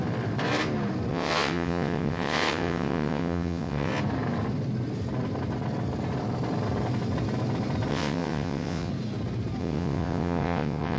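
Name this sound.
motorcycle engine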